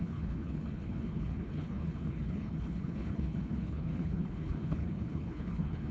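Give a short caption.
Steady cabin noise inside a Boeing 747-400 on approach, heard from a window seat by the wing: a constant low rumble of airflow and its Rolls-Royce RB211 turbofans.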